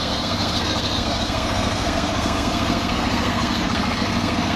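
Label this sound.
circular sawmill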